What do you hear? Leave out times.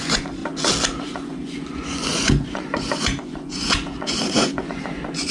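Carving knife slicing thin shavings off a wooden dog carving.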